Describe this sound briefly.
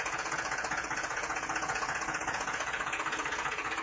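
Tractor engine sound.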